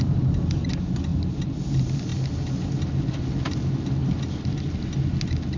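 Cabin noise of a Toyota Prius (50 series) moving slowly on a wet road: a steady low rumble of tyres and drivetrain, with scattered faint ticks.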